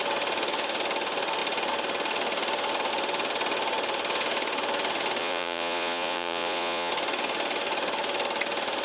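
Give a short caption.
Film projector running: a steady mechanical whirr with a fast, fine clatter and two constant hum tones, unchanging in level.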